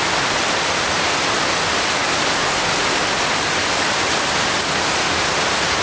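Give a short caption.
Heavy rain falling steadily on forest foliage, a dense, even hiss that holds at one level throughout.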